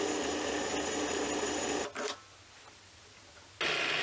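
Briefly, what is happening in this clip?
Mini lathe driven by a brushless sewing-machine servo motor, running while cutting metal.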